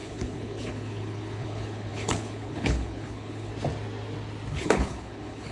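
A handful of scattered knocks and clunks, the loudest about four and a half seconds in, over a steady low hum.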